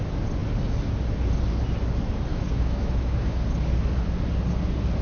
Sizun, France - Bords de l'Elorn, nuit d'été
Bords de la rivière Elorn
De nuit, l'été